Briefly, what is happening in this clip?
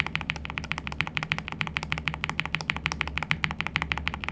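One linear mechanical keyboard switch being pressed and released rapidly over and over, making a fast, even stream of plastic clacks. The switch is first a Tecsee Carrot with a long-pole stem.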